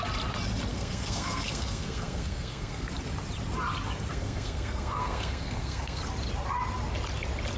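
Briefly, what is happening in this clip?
Gloved hands digging into waterlogged mud.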